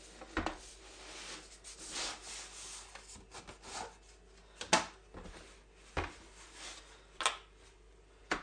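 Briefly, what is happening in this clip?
A hard plastic tool case being taken out of its cardboard box, set down on a hard stone worktop and opened: scattered sharp clicks and knocks with some rubbing between them.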